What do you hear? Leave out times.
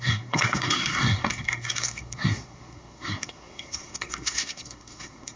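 Kitchen handling sounds: a few sharp knocks and clinks as a plate and a jar are set down and moved on the counter.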